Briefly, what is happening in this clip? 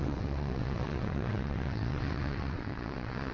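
Arctic Cat snowmobile engine running under way along a packed snow trail.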